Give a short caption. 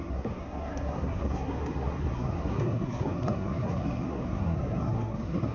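Truck driving at speed, heard from inside its cab: steady engine and road rumble.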